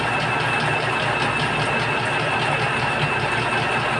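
Small electric sewing machine running steadily with a thin whine and light regular ticking of the stitching, stopping with a click just before the end.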